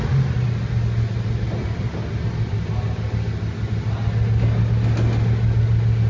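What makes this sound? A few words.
car engine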